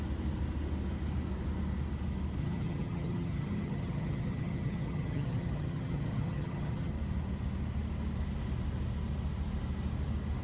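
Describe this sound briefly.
Van's RV-12's Rotax 912 four-cylinder engine and propeller droning steadily, heard from inside the cockpit on final approach.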